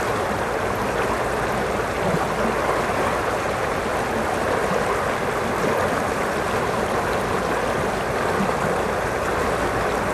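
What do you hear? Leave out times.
The Calapooia River rushing over a shallow, rocky riffle: a steady, even churn of moving water with no breaks or changes.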